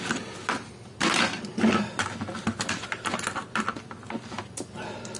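Irregular clicking and clacking of hand tools and hard plastic being handled on a desk, with one louder clatter a little over a second in.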